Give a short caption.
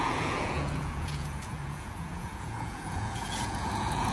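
Road traffic: cars passing one after another, each swelling and fading, over a low engine rumble.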